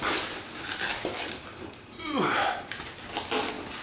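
Cardboard box scraping and rustling as it is handled, with a man's groan of effort falling in pitch a little past halfway through.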